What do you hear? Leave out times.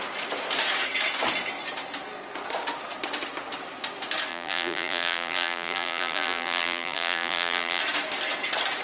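Hard sweets clattering through a running sweet grading machine: a dense, continuous rattle of many small clicks as the pieces tumble over its rotating spiral rollers and drop into the bin.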